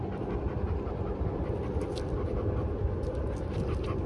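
Mixed-breed dog panting on its leash, a dog that panics when outdoors. Under it runs a steady low rumble.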